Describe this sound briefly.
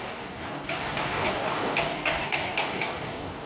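A quick run of sharp metallic taps and clicks, as from steel sheet being handled or struck in sheet-metal work, about eight in close succession, over a steady low machine hum.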